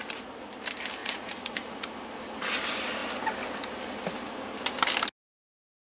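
Spatula scooping icing out of a plastic mixing bowl and into a plastic zip-top bag: soft scrapes, light clicks and plastic rustling. The sound cuts off abruptly about five seconds in.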